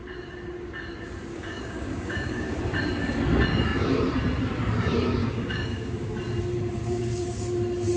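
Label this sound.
passenger train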